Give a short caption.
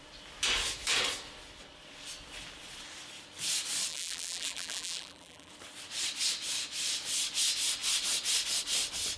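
Paper towel rubbed back and forth over the perforated side panel of a PC case, wiping off stuck dust.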